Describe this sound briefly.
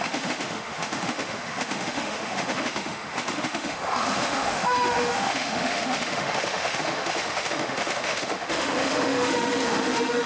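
Passenger coaches rushing past at high speed, their wheels clattering rapidly over the rail joints. Locomotive horns sound in short blasts several times.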